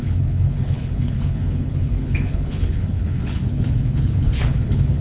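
Steady low rumble of hydroelectric power-plant machinery carried through a concrete tunnel, with a few faint footsteps as people walk through.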